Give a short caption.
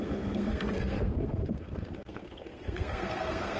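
Mountain bike descending a dirt trail, heard from a camera on the rider: steady wind rush on the microphone mixed with a constant rattle and clatter of the bike and its tyres on dirt and stones.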